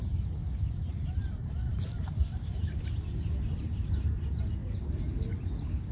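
Chickens clucking over a steady low rumble.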